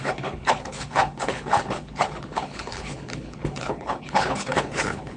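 Plastic spoons stirring and scraping thickening slime of glue, shaving cream and contact solution inside a foam cup and a plastic cup: quick, irregular scrapes and clicks, several a second.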